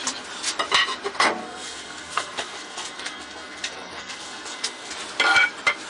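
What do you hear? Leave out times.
A wooden batten knocked and slid on a gritty, sawdust-covered concrete floor: a few sharp knocks.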